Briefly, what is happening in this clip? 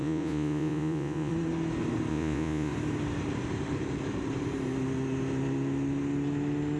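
Kawasaki sportbike's inline-four engine heard from the rider's seat, running at road speed under rising and easing throttle. Its pitch climbs slowly and dips back a few times, over a steady rush of wind and road noise.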